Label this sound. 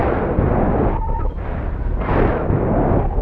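wind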